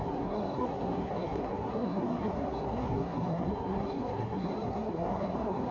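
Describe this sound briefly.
Indian Railways passenger train's red LHB coaches rolling past close by, a loud steady rumble of steel wheels on rail. A faint high ringing tone comes and goes through it.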